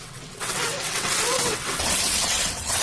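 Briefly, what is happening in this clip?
Crinkling and rustling of Lay's potato chip packets being torn open and handled, with chips being crunched.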